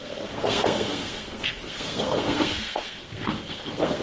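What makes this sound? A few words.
footsteps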